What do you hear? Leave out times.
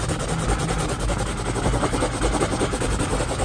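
Pencil shading on paper.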